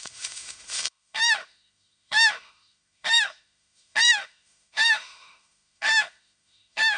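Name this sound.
goose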